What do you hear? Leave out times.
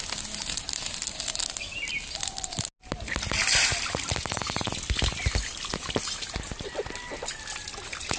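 Burning straw crackling with many sharp pops as a plucked duck is singed over the fire, with chickens clucking and a rooster crowing in the background.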